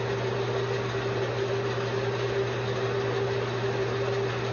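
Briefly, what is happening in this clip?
Vintage Atlas TH42 metal lathe running: a steady motor hum under a steady higher whine from the drive.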